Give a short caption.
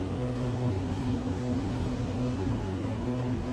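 Diesel-hauled express train standing at the platform with its diesel engine idling: a steady hum with a constant low tone.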